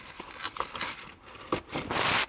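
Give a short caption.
A cardboard puzzle box being opened by hand and its packaging handled: irregular scrapes, rustles and sliding of cardboard and paper.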